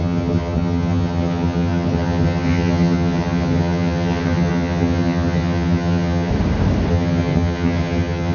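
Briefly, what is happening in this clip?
Rough sea surf breaking and foaming over shoreline rocks.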